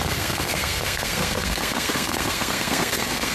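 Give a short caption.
Steady rain falling, with now and then a sharp tick standing out from the even patter.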